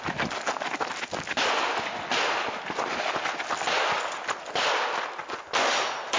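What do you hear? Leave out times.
Rapid gunfire from a competitor shooting a practical-shooting stage.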